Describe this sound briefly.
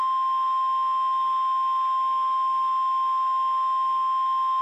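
Emergency Alert System tones. First come three short bursts of the warbling SAME data header.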